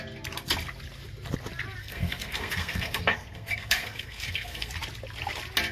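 Water splashing and sloshing in a metal washbasin as a dog is bathed in it, a run of short, irregular splashes.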